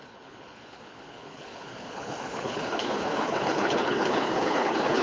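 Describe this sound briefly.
New York City subway train passing through at speed without stopping.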